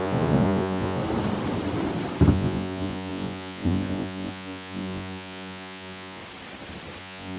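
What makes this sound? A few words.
thunderstorm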